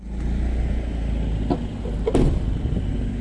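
Steady low vehicle rumble that starts after a brief silence, with a soft knock about one and a half seconds in and a louder single thump just after.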